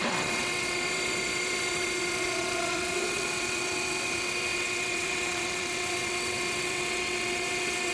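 Tire-removal machine for foam-filled tires running steadily: a constant motor hum with several steady whining tones, and a brief rasp about half a second in.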